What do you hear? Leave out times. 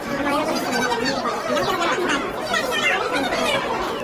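Chatter of several voices talking over one another, some of them high-pitched.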